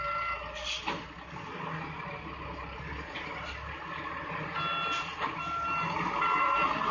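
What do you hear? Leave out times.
Sonking SK-100D wheel loader working.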